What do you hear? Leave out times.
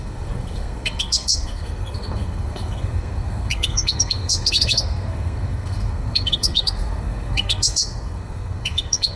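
Caged European goldfinch singing.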